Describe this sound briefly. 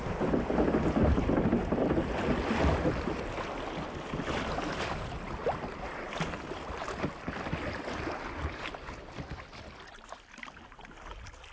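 River water rushing and splashing around a kayak's hull as it runs through a shallow riffle.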